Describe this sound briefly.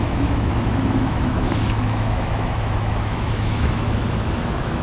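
Steady outdoor background rumble.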